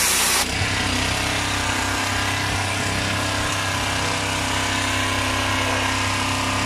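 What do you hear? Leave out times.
Petrol high-pressure washer running steadily: an engine hum under the hiss of the water jet striking concrete.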